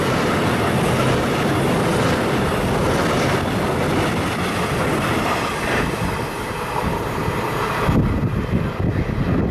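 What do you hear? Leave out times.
Electric-hauled container freight train passing at speed.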